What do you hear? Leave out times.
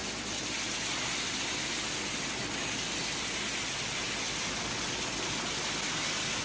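EP ESF30 concrete reclaimer (sand and gravel separator) running steadily: a continuous rushing, hissing machine noise as washed gravel spills from its stone outlet.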